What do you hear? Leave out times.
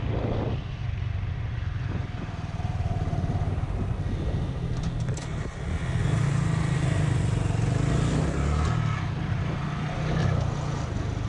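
Honda Grom's 125 cc single-cylinder engine running while being ridden, its note rising and falling several times with throttle and gear changes.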